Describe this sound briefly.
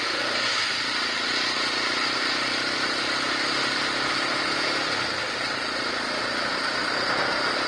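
Quad bike engine running, heard faintly.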